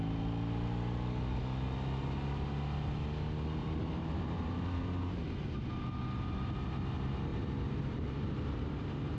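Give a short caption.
BSA A65 650 cc parallel-twin motorcycle engine running under way, heard from the rider's seat with wind rush.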